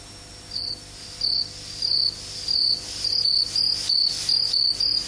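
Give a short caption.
A cricket chirping.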